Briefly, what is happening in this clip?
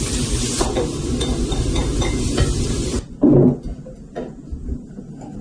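Diced vegetables and cauliflower rice sizzling in a frying pan as they are stirred, with light scrapes of the utensil on the pan.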